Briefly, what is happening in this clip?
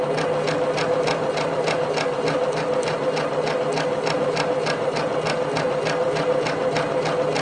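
Domestic sewing machine running steadily while free-motion quilting through a quilt with a spring-loaded hopping foot, its needle strokes in a rapid, even rhythm.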